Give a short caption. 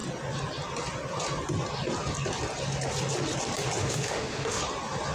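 A hand mixing glutinous rice flour in a plastic tub: irregular soft clicks, taps and rustles of fingers and flour against the plastic.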